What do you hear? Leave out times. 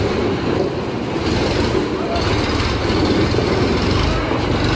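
Hand tools scraping and striking stony rubble, a few scattered knocks, over a steady engine rumble.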